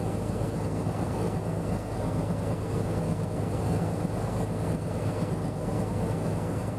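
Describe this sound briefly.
Diesel engine of a 1999 Hino Blue Ribbon city bus (KC-HT2MMCA) idling steadily while the bus stands still, heard from inside the bus.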